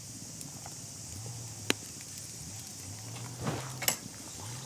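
Ghee and dosa batter sizzling on a hot tava, a steady high hiss, with a couple of sharp pops about two and four seconds in. The ghee is frying up through the holes of the thin dosa as it roasts crisp.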